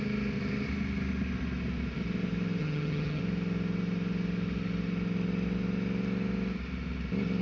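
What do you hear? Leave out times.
Yamaha R1's inline-four engine under way. The revs climb and hold.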